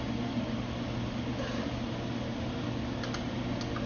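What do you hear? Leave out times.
Steady motor hum of a kitchen exhaust fan, with a few light clicks of a metal spoon scraping solid desi ghee out of a cup into the pan.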